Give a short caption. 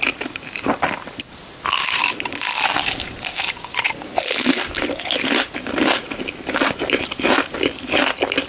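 Close-miked chewing with many small wet mouth clicks as rice and shumai are eaten.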